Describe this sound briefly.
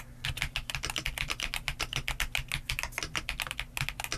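Typing on a Royal Kludge S98 mechanical keyboard in stock form, with pre-lubed pale green light tactile switches and doubleshot ABS Cherry-profile keycaps.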